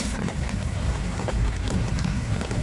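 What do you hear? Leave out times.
Steady rain falling, with many separate drops ticking close by and a low rumble underneath.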